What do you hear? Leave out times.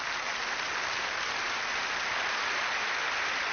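A large audience applauding, with dense, steady clapping.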